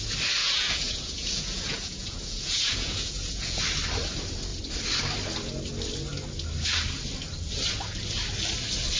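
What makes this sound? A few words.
garden hose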